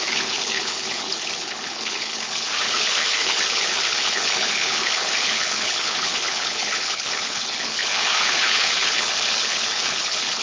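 Batter-dipped pinwheels of samosa dough deep-frying in hot oil in an aluminium karahi: a steady, dense sizzling.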